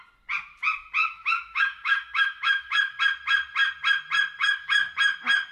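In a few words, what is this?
bird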